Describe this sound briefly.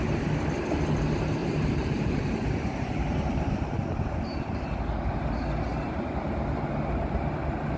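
V/Line VLocity diesel multiple unit running close by: the steady drone of its underfloor diesel engines with wheel rumble on the track.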